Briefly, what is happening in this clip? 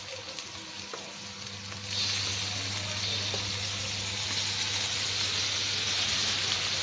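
Raw beef pieces tipped from a plastic basin into hot oil in a wok, frying and sizzling.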